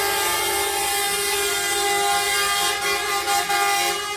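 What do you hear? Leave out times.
Horns of passing coaches honking in long, overlapping blasts.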